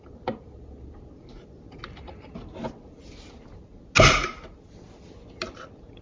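Hammer taps on a steel pin punch, driving the roll pin out of the hook pinion gear on an Elna SU-62C sewing machine's shaft. A few light, faint taps and one much sharper metallic strike about three and a half seconds in.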